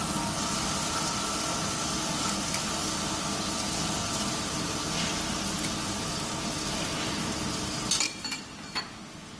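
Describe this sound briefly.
Metal-cutting bandsaw running, its blade cutting through a thick steel pipe with a steady whine and hiss.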